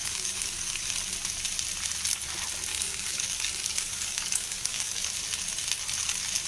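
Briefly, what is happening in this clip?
Spiced fried rice sizzling in a kadhai while a metal slotted spoon stirs it, scraping against the pan.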